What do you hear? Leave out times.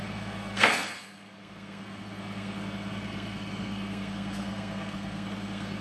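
A vehicle engine idling steadily.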